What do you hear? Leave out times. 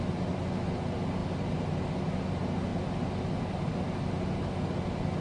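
Air conditioner running steadily: an even rush of air with a constant low hum, unchanging throughout.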